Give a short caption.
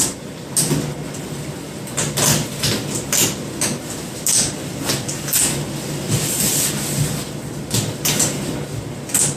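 Bed linens being tucked under a mattress by hand: irregular rustles and scrapes of cotton and rubber sheeting being pushed in along the mattress edge.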